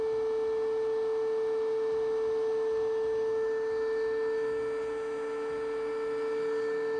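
DeWalt benchtop thickness planer running with no board in it, its cutterhead and motor giving a loud, steady, high-pitched whine that holds one pitch.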